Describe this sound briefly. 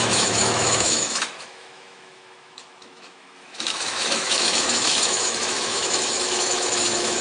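Power drill boring into a Defiant deadbolt in two long runs.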